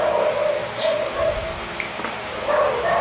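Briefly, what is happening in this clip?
Eating sounds from someone sucking and slurping the soft, sticky pulp of a marang fruit off its seeds, in short squeaky bursts.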